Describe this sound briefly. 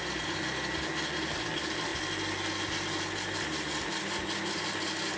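Countertop blender motor running steadily while vegetable oil is drizzled in through the lid, emulsifying a mayonnaise.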